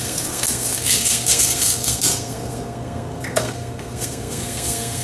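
Foil sauce mix pouch crinkling and rustling as it is torn open and handled, with a sharp click a little past halfway. A low steady hum runs underneath.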